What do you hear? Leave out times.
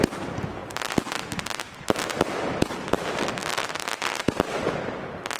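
Argento Kanji consumer fireworks battery firing.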